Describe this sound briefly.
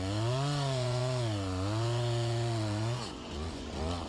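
Small two-stroke chainsaw running low.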